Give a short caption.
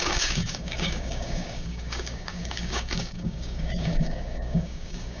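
Wrapper of a trading-card pack torn open by hand.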